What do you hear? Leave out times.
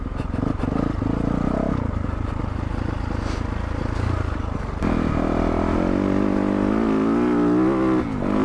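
2022 Yamaha YZ450F's four-stroke single-cylinder engine under way, its pitch rising and falling again and again as the throttle is rolled on and off and it is shifted through the gears.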